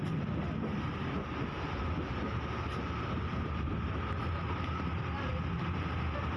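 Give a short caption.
Kahuripan passenger train running at speed, heard from inside the coach: a steady loud rumble and rattle of wheels on the track, with a steady high whine over it.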